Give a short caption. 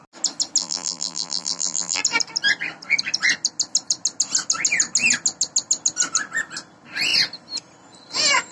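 Cockatiel chicks begging in the nest.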